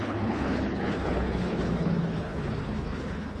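Consolidated PBY-5A Catalina's twin Pratt & Whitney R-1830 Twin Wasp radial engines droning as the flying boat passes in a display. The sound is loudest around the middle, then eases a little as the engine note drops in pitch.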